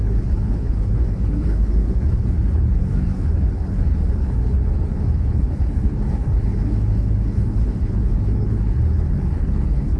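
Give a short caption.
Wind buffeting the microphone, a loud, steady low rumble throughout.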